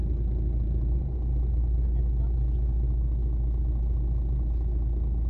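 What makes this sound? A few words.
bus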